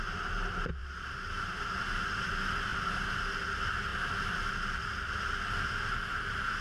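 Motorcycle riding at speed, heard from a camera mounted on the bike: a steady rush of wind and road noise over the engine's low rumble, with a brief break about half a second in.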